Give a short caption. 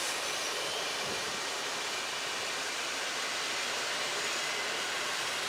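EU07A electric locomotive passing with a train of passenger coaches: a steady rolling rush of wheels on rail, with clicks over the rail joints and a faint high squeal now and then.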